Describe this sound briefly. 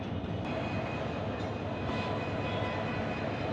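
Diesel locomotive running along the tracks: a steady engine hum over the noise of wheels rolling on rail.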